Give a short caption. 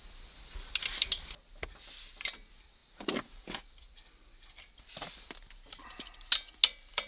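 Scattered metallic clicks and clinks of a ratcheting wrench working the mounting bolts of a diesel tractor's fuel shutoff solenoid.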